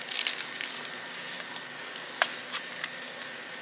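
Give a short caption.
Shop room tone.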